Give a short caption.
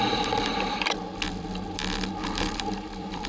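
Bicycle rolling, a steady hum of tyre and drivetrain noise picked up by a camera mounted on the bike, with sharp rattling knocks over bumps.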